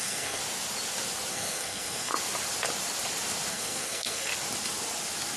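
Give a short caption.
Several sharp clicks and taps of small seasoning bottles and a plastic tub being handled while raw pork cubes are seasoned, over a steady faint hiss.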